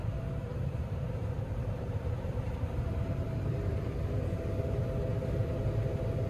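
A heavy vehicle engine running steadily, a low rumble with a faint steady whine above it. It drops out briefly just after the start.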